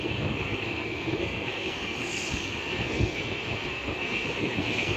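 Running noise of an LHB-coach express train at speed, heard from an open coach doorway: a steady rumble and hiss of wheels on rail, as it runs close alongside the wagons of a freight train on the next track.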